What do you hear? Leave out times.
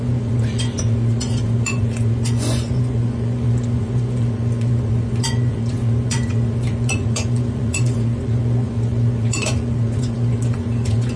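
Cutlery clinking and scraping against dishes in scattered, irregular strikes, as someone eats a meal, over a steady low hum.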